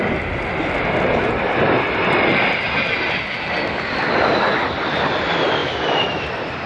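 The twin General Electric TF34 turbofan engines of an A-10 Thunderbolt II in a low pass: a steady jet roar with a high whine that slowly drops in pitch, easing off slightly near the end.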